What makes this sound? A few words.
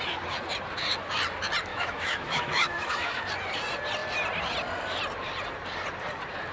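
chickens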